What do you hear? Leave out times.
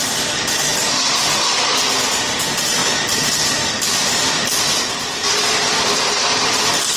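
Robotic arc welding: the welding arc at the robot's torch crackling and sputtering continuously as it runs a weld along a steel plate.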